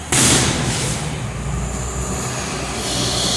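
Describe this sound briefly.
Gloved punches landing on a hanging heavy bag.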